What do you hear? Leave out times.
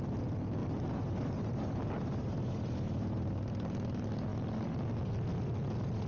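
Harley-Davidson motorcycle engine running steadily under way, loud, with road and wind noise mixed in.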